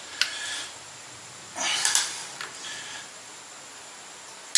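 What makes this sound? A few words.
torque wrench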